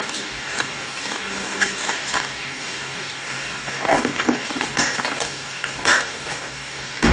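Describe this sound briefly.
Scattered clicks, taps and rattles of small parts being handled on a workbench, including a clear plastic compartment box of heat-shrink tubing being opened and picked through.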